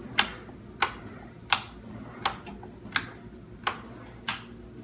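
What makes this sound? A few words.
clicks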